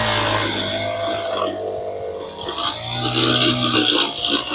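Wild Badger walk-behind sidewalk edger's small gas engine running at speed while its blade cuts along the sidewalk edge. The steady engine note sits under a rough, hissing scrape whose loudness rises and falls.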